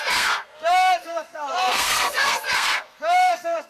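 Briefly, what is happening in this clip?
A large crowd of villagers raising a noisy clamour.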